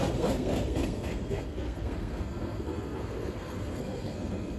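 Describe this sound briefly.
Mixed freight train rolling past at close range: a heavy rumble of passing cars with rapid, repeated clicking of wheels over rail joints.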